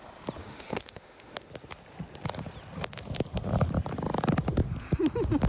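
Irregular clicks, knocks and scrapes, growing busier and louder about halfway through, with a few short squeaks near the end.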